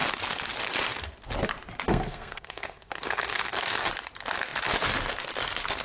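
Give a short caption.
Foil pastry wrapper crinkling loudly as it is handled and torn open.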